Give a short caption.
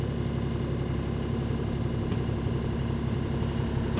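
Engine running steadily.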